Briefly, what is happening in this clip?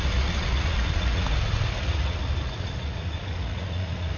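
A 1969 Ford Capri 1600 XL's four-cylinder engine ticking over at a steady idle, a low, even hum.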